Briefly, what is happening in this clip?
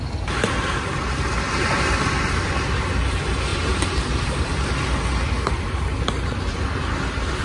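Steady rain ambience with scattered sharp drips tapping, over a low wind rumble.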